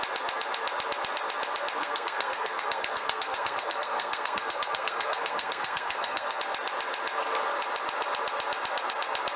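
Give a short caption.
A cross peen hammer striking hot mild steel on an anvil in a fast, evenly spaced run of blows, texturing the rose petals, over a steady hiss.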